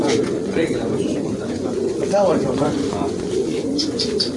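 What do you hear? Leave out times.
A large flock of domestic pigeons cooing steadily in a loft.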